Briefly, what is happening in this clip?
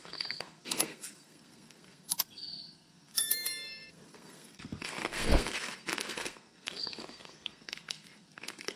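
A plastic packet of birdseed mix crinkles and is cut open.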